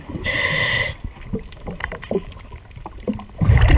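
A diver's scuba regulator heard underwater: a hissing inhalation with a thin whistle about half a second in, then a loud rush of exhaled bubbles near the end. Light clicks and scrapes from a scraper working the hull come in between.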